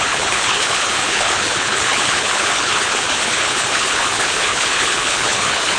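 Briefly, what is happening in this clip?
Small waterfall spilling over rocks into a pool: a steady, even rush of water with no change.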